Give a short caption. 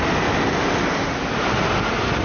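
Steady roadside traffic noise, engines of passing cars, trucks and scooters, with wind rushing on the microphone.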